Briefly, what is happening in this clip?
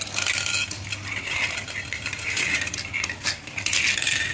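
Plastic Beyblade-style spinning tops whirring and rattling on a hard stone floor, with repeated sharp clicks and clatters as they knock into one another.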